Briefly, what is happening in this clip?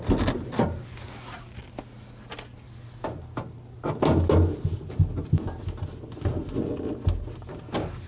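Irregular clicks and knocks of a Phillips screwdriver driving screws into a refrigerator freezer's plastic back panel, with a few louder knocks among them.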